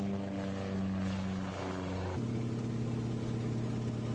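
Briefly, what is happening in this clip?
Loud steady drone of an Antonov An-2's nine-cylinder radial engine and propeller, heard inside the cabin in flight.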